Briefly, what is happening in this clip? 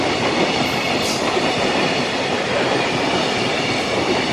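Level-crossing warning bell ringing in a steady regular beat.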